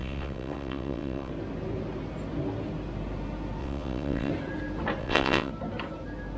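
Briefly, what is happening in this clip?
JCB 3DX backhoe loader's diesel engine running steadily while the backhoe digs in wet paddy mud.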